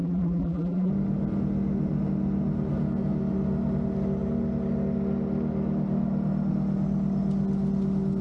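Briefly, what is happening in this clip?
Lawn mower engine running steadily at a constant speed: an even, unbroken drone with a low rumble beneath.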